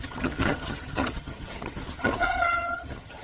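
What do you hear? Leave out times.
Mountain bike ridden over rough, rocky trail: a constant rattle of the frame and chain, with tyres knocking over stones.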